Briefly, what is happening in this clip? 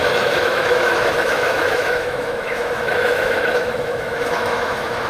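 Battery-powered toy trains running on plastic track: a steady whine of small motors and gears.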